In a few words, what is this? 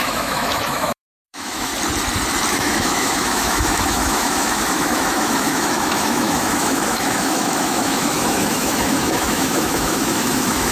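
ambient noise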